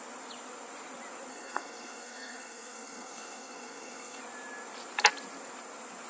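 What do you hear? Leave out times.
Steady high-pitched drone of insects.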